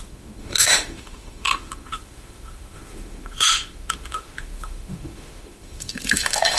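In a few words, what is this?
soda can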